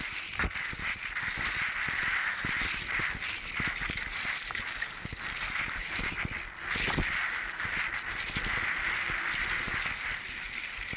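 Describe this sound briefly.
Mountain bike riding fast down a dirt trail: tyres rolling over the ground, with the chain and bike parts rattling in many quick clicks and knocks over the bumps.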